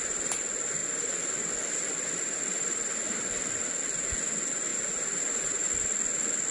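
Steady riverside ambience: a constant high-pitched whine over an even hiss. A faint click comes about half a second in and a short low knock about halfway.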